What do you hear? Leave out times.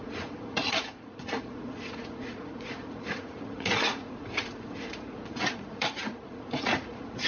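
Metal spoon scraping and clinking against an aluminium sheet pan while stirring a dry, crumbly mix of oven-dried chopped herbs and vegetables.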